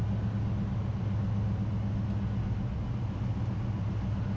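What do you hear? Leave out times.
Steady low drone of a Nissan vehicle on the move, tyre and road noise mixed with engine hum, heard close to the spinning wheel.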